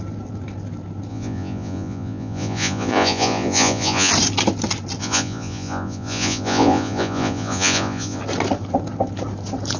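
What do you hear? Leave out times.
Irregular light clicks, taps and clinks of small hard objects being handled on a work surface, sometimes in quick runs, over a steady low hum.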